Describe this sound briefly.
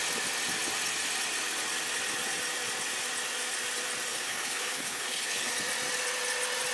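Mercedes-Benz W210 E320's M112 V6 engine idling steadily under the open hood, warming up after a cold start.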